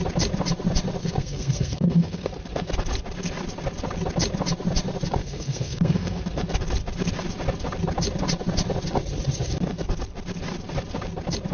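Davis eye pencil scratching across the eyebrow in short, faint strokes at irregular intervals, with two soft thumps about one and a half and five and a half seconds in.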